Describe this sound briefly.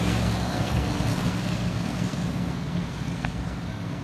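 A pack of stock cars racing past, engines running hard in a loud, steady drone.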